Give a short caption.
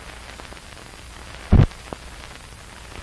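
Blank old film soundtrack running.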